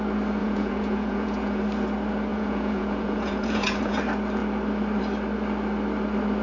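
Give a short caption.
Wire-feed welder arc.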